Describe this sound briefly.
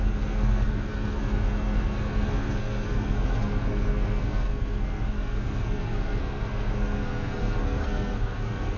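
Old John Deere diesel engine running steadily at road speed, heard from inside the cab, a constant drone with a steady hum and low rumble.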